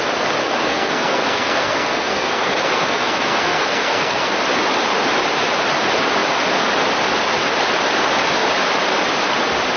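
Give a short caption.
River water rushing.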